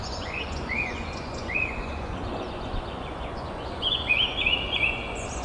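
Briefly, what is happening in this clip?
Forest birds singing.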